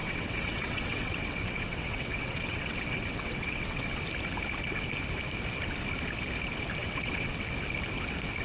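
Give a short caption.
Shallow creek water running over rocks: a steady trickling babble with many small splashy ticks.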